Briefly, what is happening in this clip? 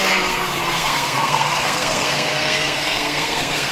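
Small two-stroke racing kart engines revving up and down as a pack of mini and micro karts laps the track, with pitch rising on the straights and dropping into the corners.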